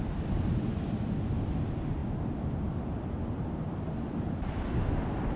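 Ocean surf surging and washing over a rocky coastal shelf, a steady churning of water, with wind buffeting the microphone.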